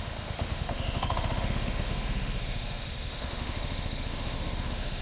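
Nissan Magnite's 1.0-litre three-cylinder engine running as the car pulls away slowly, a steady low rumble.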